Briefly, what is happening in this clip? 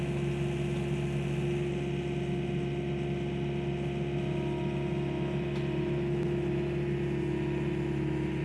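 Skid loader engine running steadily.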